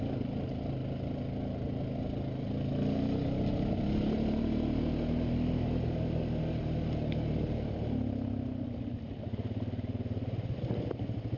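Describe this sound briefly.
Quad bike (ATV) engine running at low speed under load, its revs rising and falling as it crawls over rough ground.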